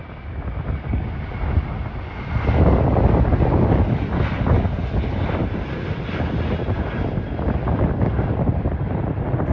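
Boeing 737 jet airliner's engines at takeoff power as it lifts off and climbs away: a rushing jet noise that grows louder about two and a half seconds in, with wind buffeting the microphone.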